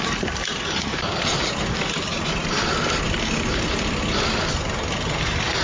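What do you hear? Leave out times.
Full-suspension mountain bike (a 2015 Giant Trance) ridden over a dirt singletrack: steady tyre rumble and wind noise on the microphone, with many sharp clicks and knocks from the bike rattling over bumps.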